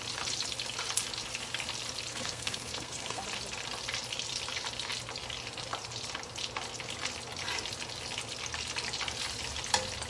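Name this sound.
deep frying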